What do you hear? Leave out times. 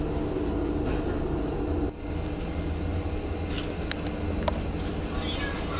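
Inside an SGP E1 tram under way: the steady rumble of wheels on rail and running gear, with a constant low hum.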